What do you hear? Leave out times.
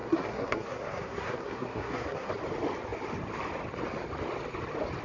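Small waves washing and splashing against the breakwater rocks, a steady rushing of water, with some wind on the microphone.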